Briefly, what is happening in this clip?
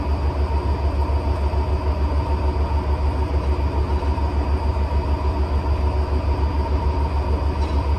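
Electrolux W75MP washer-extractor spinning in its final extraction: a steady deep hum with a fast, even pulse, and a fainter steady whine above it.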